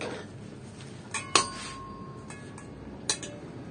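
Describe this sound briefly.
Metal spoon clinking against a bowl of chopped garlic a few times.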